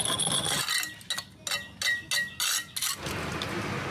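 A metal hand tool scraping and knocking against the inside of a cement firewood stove, chipping away at it: a rough scrape, then a run of sharp, slightly ringing knocks. From about three seconds in, a steady hiss takes over.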